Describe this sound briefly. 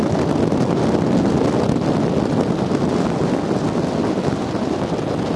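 Steady rush of wind buffeting the microphone on the roof of a fast-moving riverboat, with the boat's running noise through the water beneath it.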